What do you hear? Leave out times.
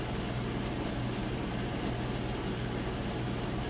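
Half-horsepower electric motor running steadily inside a closed box, spinning an aluminium disc of magnets under copper bars to make heat, with a constant low hum over the rush of air from an inline duct fan. The sound does not change.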